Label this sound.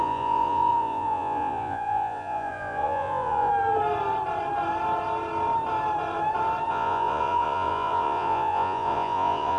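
siren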